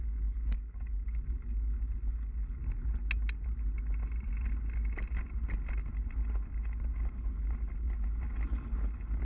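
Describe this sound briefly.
Wind buffeting the microphone of a camera riding on a mountain bike moving along a dirt trail: a loud, steady low rumble. Over it runs the noise of tyres on dirt, with scattered sharp clicks and rattles from the bike going over bumps.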